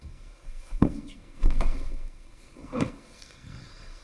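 Handheld microphone being handled and passed over: a few bumps and thuds with rumbling handling noise between them, loudest about one and a half seconds in.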